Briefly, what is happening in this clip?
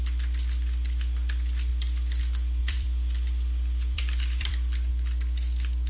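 Typing on a computer keyboard: short runs of keystroke clicks broken by pauses. A steady low hum lies underneath.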